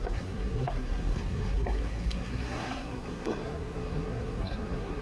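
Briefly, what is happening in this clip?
City traffic rumble by a road, steady and low, with a few short, faint clicks scattered through it.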